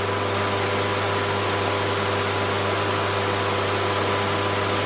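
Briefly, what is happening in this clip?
Steady hum of an electric motor running: a low drone with a few fixed higher tones. A few faint light clicks sound over it.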